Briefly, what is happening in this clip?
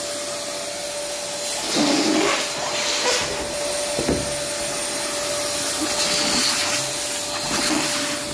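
Electric balloon inflator pump running steadily: a motor hum with rushing air as latex balloons are blown up on its nozzle. A few sharp knocks sound over it.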